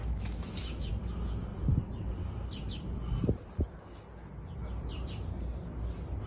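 Small birds chirping in the background: short, high, downward-sliding chirps, often in pairs, repeated every second or two. Under them is a low steady rumble, and a few soft knocks come about one and a half and three and a half seconds in.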